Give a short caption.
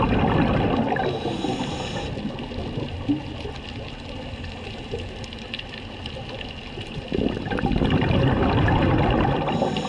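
Scuba diver breathing through a regulator underwater.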